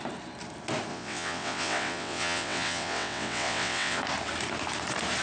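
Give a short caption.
Handling noise of wire and paper being worked.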